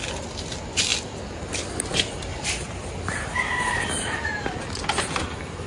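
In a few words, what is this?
rooster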